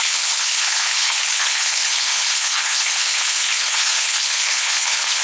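Bean sprouts sizzling steadily in hot oil as they are stir-fried in a pan.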